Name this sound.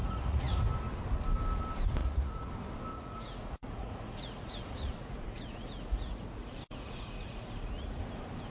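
birds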